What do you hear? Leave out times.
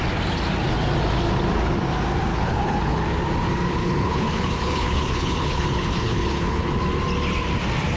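On-board sound of a racing kart's engine under race load, its pitch climbing and dropping several times as it accelerates and lifts through the lap, over a constant low rumble.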